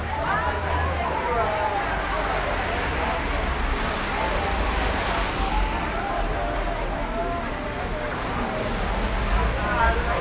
berlin, sonnenallee: vor o tannenbaum - the city, the country & me: in front of pub o tannenbaum
traffic noise, noise from inside the pub and a short intervention by francesco cavaliere
the city, the country & me: june 7, 2012